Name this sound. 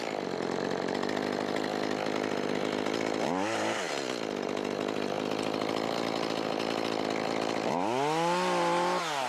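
chainsaw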